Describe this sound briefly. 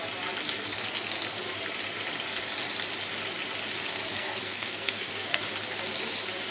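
Thin brinjal curry gravy bubbling in a pan over raised heat, a steady simmer with a few faint ticks as fried hilsa pieces are set into it.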